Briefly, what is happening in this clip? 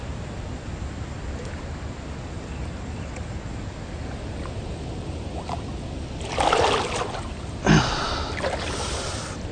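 Shallow creek water sloshing around a person wading, over a steady low rush.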